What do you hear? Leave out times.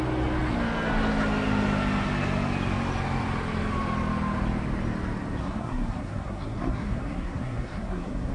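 Roadside traffic: a motor vehicle goes by.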